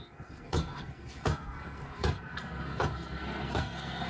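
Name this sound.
knocking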